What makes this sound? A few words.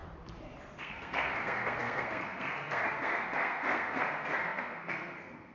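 applause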